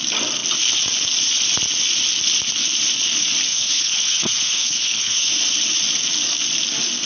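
Chopped onion sizzling in hot mustard oil in a wok, stirred with a spatula: a loud, steady, high hiss of frying.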